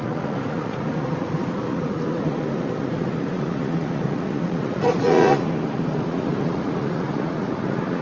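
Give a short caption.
Steady drone of motorway traffic, engine and tyre noise on a wet road. Late on, a vehicle horn gives a short double toot, the loudest sound.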